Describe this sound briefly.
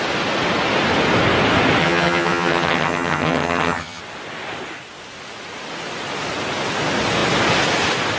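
Small ocean waves breaking and washing up a sandy beach.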